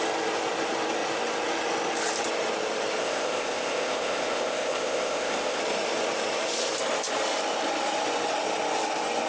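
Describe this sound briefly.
Steady hum of commercial kitchen machinery, with a handful of short sharp clicks from handling on the prep counter.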